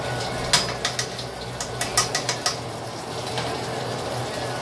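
Mixed vegetables sizzling steadily in a hot wok, with a spatula knocking against the pan in a quick run of clicks from about one to three seconds in.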